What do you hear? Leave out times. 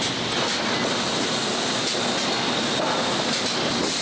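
Steady machinery din on a non-stick frying-pan production line: a continuous hiss.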